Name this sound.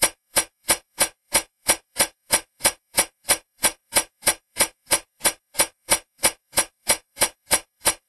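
ticking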